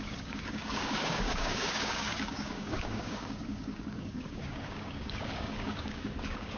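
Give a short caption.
Water splashing and sloshing as people wade chest-deep through a flooded paddy channel.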